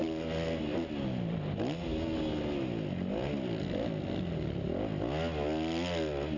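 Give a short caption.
Motocross bike engine running loud, heard from a helmet-mounted camera. Its pitch climbs and drops over and over as the rider accelerates, shifts and backs off around the track.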